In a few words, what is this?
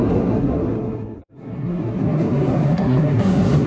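airliner cabin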